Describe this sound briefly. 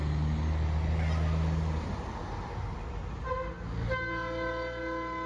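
Diesel semi-trucks passing on a highway.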